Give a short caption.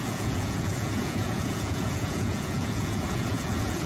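Small waterfall spilling over a rock ledge into a shallow rocky pool: a steady, deep rush of falling and splashing water.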